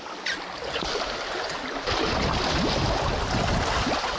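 Wind buffeting the microphone and sea water sloshing against shore rocks, the rumbling gusts getting louder about two seconds in.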